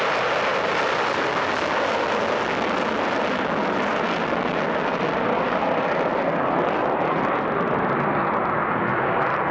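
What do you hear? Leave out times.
McDonnell Douglas F-15E Strike Eagle twin jet engines at full afterburner during takeoff.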